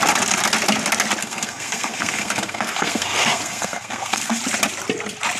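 Many fish thrashing and leaping in a net drawn tight in shallow pond water, making a dense run of short, sharp splashes.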